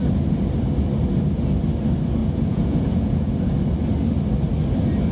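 Steady, loud low rumble of airplane cabin noise in flight, heard from inside the cabin at a window seat.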